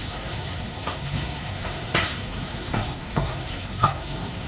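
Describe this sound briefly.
Vegetables and flour sizzling in a nonstick frying pan while a slotted plastic spatula stirs them. It scrapes and clicks against the pan at irregular moments.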